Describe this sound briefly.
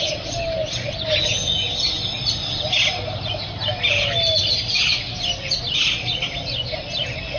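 Morning chorus of wild songbirds: many overlapping chirps and songs.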